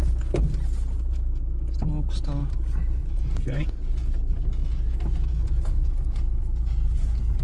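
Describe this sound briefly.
Cabin sound of a Lada Samara 1500's four-cylinder engine running at low revs while the car crawls over a rough dirt track: a steady low drone under frequent clicks and knocks from the body and suspension.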